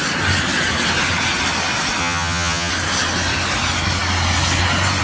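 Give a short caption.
Aircraft engine noise from a display flight, loud and continuous, with a slowly wavering whoosh as the aircraft moves through the sky.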